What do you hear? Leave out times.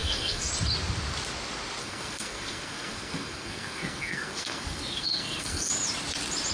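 Small songbirds chirping in short, high twittering phrases, in two spells, with a few sharp clicks and a low rumble in between.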